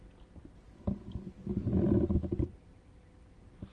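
Brief burst of garbled, muffled digital-radio audio about a second in, lasting a second and a half: broken-up voice over the DV Switch Fusion link, mangled by packet loss.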